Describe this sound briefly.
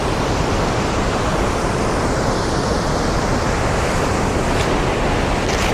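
Steady rush of white water as the Waikato River is forced through the narrow rock chasm at Huka Falls.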